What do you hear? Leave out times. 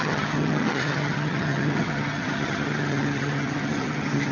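A steady low motor hum, like a vehicle engine running.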